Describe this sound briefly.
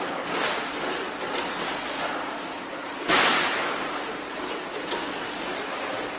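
Multihead combination weigher handling raw shrimp: a steady machine hiss over a faint low hum, broken by the clatter of hopper gates opening and shrimp dropping into the chutes.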